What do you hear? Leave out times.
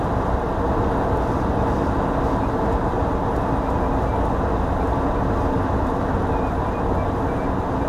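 Steady road noise of a car driving, heard from inside the cabin.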